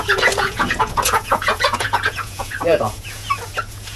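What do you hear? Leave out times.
Rhode Island Red chickens clucking and squawking in short bursts while one is caught and held.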